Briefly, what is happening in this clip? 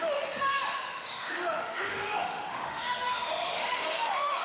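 Basketball bouncing on a hardwood gym court, with several voices calling out across the hall.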